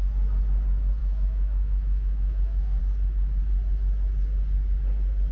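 A steady, loud low rumble with a fluttering drone just above it, unbroken and unchanging in level.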